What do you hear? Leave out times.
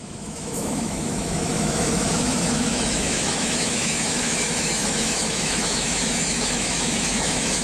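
Express passenger train, hauled by a WAP-7 electric locomotive, passing close at high speed.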